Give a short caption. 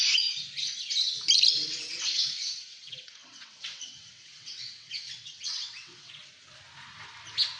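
A flock of lovebirds chattering, with shrill, high-pitched chirps that come in quick, overlapping clusters.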